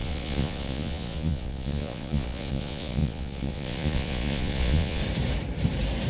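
Hurricane wind and driving rain battering a vehicle, heard from inside as a constant low rumble with uneven gusts. The hiss of rain and spray grows louder about three and a half seconds in.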